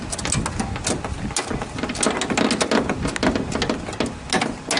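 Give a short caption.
Irregular clicks and metal knocks as the side panel of an SS Jaguar 100's hinged bonnet is unlatched and lifted, its tighten-down knob fasteners and bottom hook worked by hand.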